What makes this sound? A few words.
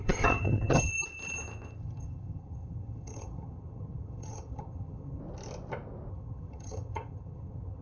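hammer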